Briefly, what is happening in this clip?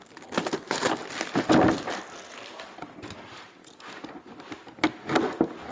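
Plastic shrink wrap crackling and rustling as it is pulled off a cardboard box.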